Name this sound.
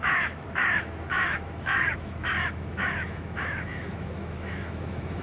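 bird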